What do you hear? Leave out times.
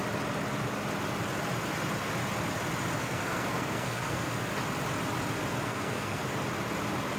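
New Holland T7.315 tractor's six-cylinder diesel engine idling steadily, with an even low hum.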